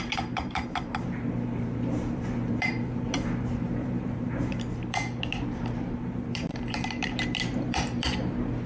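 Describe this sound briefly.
Metal spoon clinking against a small glass bowl while stirring a sauce, in quick runs of taps with short pauses between. A low steady hum runs underneath.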